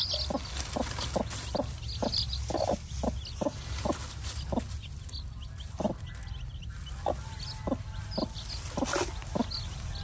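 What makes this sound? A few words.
hen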